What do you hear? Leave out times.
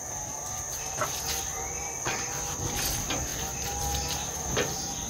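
Steady, high-pitched drone of insects such as crickets, with a few sharp clicks and taps from a hand tool working rubber beading into a metal window frame.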